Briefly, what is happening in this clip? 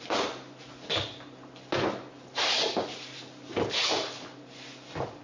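Sneaker soles stepping and sliding on a smooth dance floor through running man glide steps.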